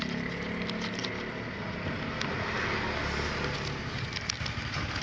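Clear plastic packaging of an LED headlight bulb crinkling and crackling in the hands, with scattered sharp clicks, over a steady low rumble.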